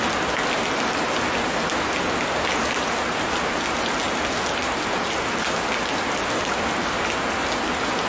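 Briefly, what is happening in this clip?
Steady rain falling, with many scattered small drop ticks over an even hiss.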